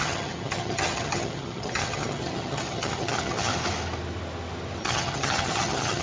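Industrial post-bed sewing machine with a roller presser foot stitching a shoe upper in quick runs. It stops about four seconds in and starts again about a second later, over a steady low motor hum.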